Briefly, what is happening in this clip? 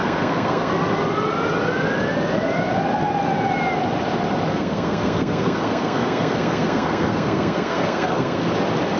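Steady, loud rushing roar of steel-mill plant.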